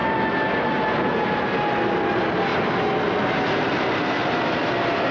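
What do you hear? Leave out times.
Boeing 777-300ER's twin GE90-115B turbofans at climb-out power as the jet passes overhead. Loud jet noise carries a whine that slides down in pitch as the plane goes by.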